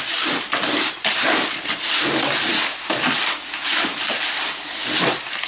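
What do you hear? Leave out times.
A hand kneading and mixing damp breadcrumb-and-sweetcorn groundbait in a plastic bucket.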